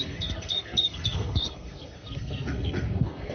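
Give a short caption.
Pekin duckling peeping.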